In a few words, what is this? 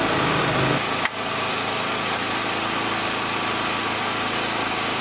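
log splitter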